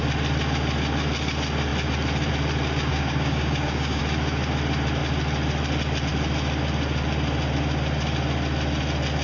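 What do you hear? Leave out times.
Tractor engine and boom-mounted hydraulic brush trimmer running steadily as the cutter head works through bushes: a constant low drone that neither rises nor falls.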